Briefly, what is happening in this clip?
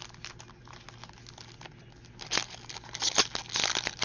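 Foil trading-card pack being torn open and its wrapper crinkled as the cards are pulled out. A few faint taps come first.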